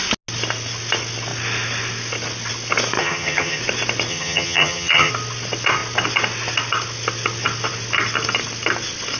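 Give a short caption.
Scattered light clicks and small metallic knocks of hand work on a motorcycle's engine as a new oil filter is fitted onto its mount and turned by hand.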